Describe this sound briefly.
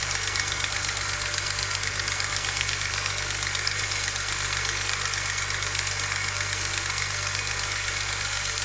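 BMW N52 straight-six engine idling steadily, with a fast, light, even ticking running through it.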